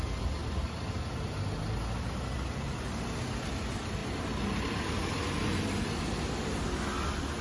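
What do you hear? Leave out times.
Kawasaki Ninja 650's 649 cc parallel-twin engine idling steadily.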